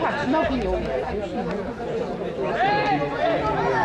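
Several people talking and calling out over one another, with a louder, higher-pitched shout about three seconds in.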